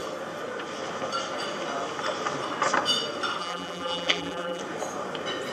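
Steady hum of a large room with scattered light clinks and clicks of glassware and cutlery.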